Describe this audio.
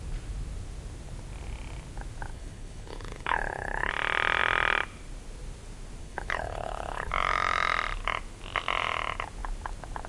Pic-de-bure-lagopedes
Pic-de bure, France, high moutain, 2700m, birds, ptarmigan shouting, silence